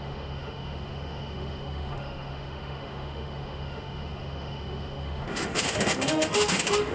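B-25 Mitchell's Wright R-2600 radial engine being turned over by its starter, a steady low pulsing hum. About five and a half seconds in it catches and fires with a sudden, much louder, ragged run.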